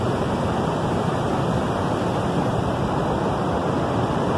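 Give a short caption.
Steady rushing of flowing river water, an even hiss that never pauses.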